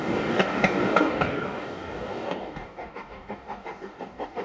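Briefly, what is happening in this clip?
Steam-hauled passenger train approaching and passing close by.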